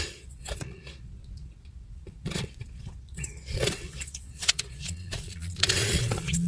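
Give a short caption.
A person chewing and crunching a mouthful close to the microphone, in irregular crunches and clicks.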